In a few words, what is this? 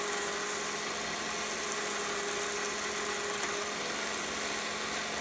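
belt grinder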